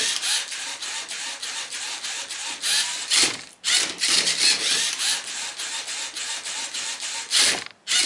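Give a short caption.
LEGO Mindstorms NXT robot's servo motors and plastic gear trains whirring as it turns and flips a Rubik's cube and moves its colour sensor over it, re-scanning the cube after a failed colour read. The whirring stops briefly a few times, with some sharp clicks between moves.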